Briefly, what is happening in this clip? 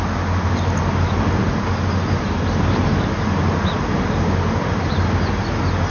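Distant Pacific National 81 class diesel locomotives approaching.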